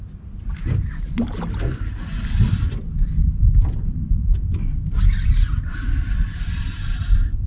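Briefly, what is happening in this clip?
Rod-and-reel fight with a black drum from a flat-bottomed boat: a low steady rumble of wind and water.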